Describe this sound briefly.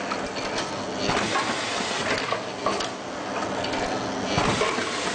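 Automatic screw-fixing machine running: a dense clatter of metal clicks and knocks over a steady mechanical rattle.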